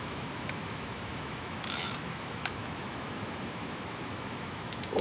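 Fishing reel's drag ticking as a hooked carp pulls line from the spool. A few faint clicks and a short hiss come about two seconds in, then a rapid run of ticks starts near the end.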